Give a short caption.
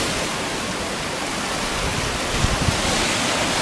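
Sea surf breaking and washing over a rocky shore.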